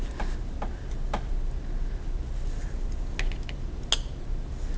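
Light, scattered plastic clicks and taps from a hand-posed action figure being handled and adjusted, with one sharper click about four seconds in.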